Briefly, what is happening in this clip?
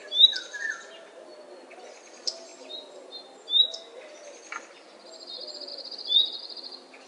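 A morning birdsong recording with several birds calling.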